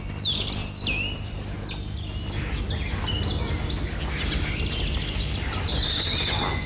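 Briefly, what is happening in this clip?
Birds calling.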